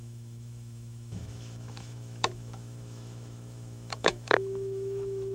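Clicks and knocks of a telephone handset being picked up, then a steady single-pitch dial tone starts with a click a little under four and a half seconds in, over a low electrical hum.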